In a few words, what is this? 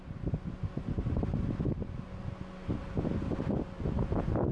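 wind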